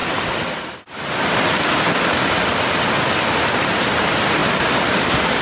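Heavy, torrential rain pouring down in a steady, dense hiss. The sound fades out briefly under a second in, then comes straight back just as steady.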